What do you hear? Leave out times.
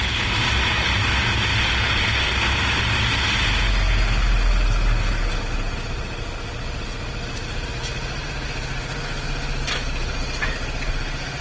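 1976 Honda XL175 single-cylinder four-stroke engine running while the bike is ridden.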